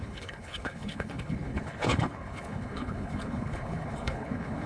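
Small metallic ticks and scrapes as the ABS sensor's fixing bolt is turned in by hand into its threaded hole, with one short, louder double knock about two seconds in.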